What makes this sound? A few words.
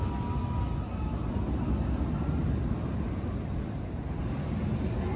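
roller coaster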